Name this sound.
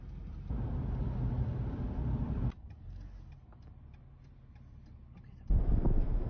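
car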